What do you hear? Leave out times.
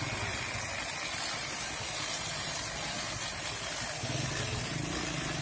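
An electric motor running steadily, cutting in suddenly at full level, with a faint steady high tone over its noise.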